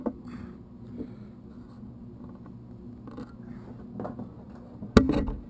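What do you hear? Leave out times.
Handling noises at an old Westinghouse sewing machine as fabric is worked under the presser foot: a few scattered clicks and knocks.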